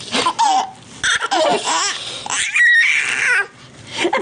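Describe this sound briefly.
A five-month-old baby laughing in repeated bouts, with short pauses between them.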